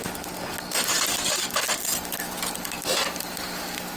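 Metal skewers clinking and scraping against the grill grate of a small fire pit as they are laid over the flames, with sharp clicks of the fire crackling throughout.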